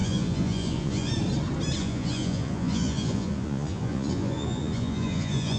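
Short, high chirps from a small bird, several a second at first and then thinning out, over a steady low rumble.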